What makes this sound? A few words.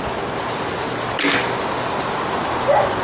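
crack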